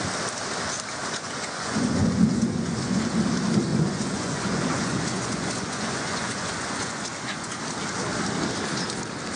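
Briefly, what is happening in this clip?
Heavy rain and hail coming down hard in a thunderstorm, a dense steady hiss of stones and water hitting the ground and surfaces.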